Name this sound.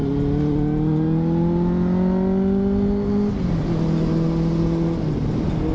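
motorcycle engine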